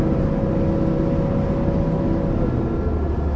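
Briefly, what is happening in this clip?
MAN NG 262 articulated city bus running under way, its diesel engine and drivetrain giving a steady drone with several whining tones.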